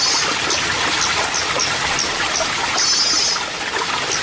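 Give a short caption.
Running water trickling steadily.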